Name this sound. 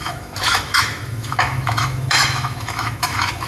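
spoon on plate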